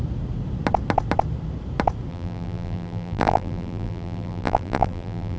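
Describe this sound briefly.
Virtual-reality app's interface click sounds as virtual calculator keys and buttons are pressed: about twenty short, sharp clicks spaced irregularly, some in quick runs of two to four, over a faint steady hum.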